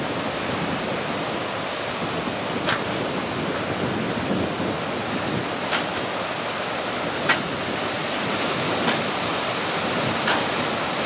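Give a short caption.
Heavy storm surf breaking and washing up the beach and around wooden groyne posts: a steady rush of waves and foam, with wind buffeting the microphone.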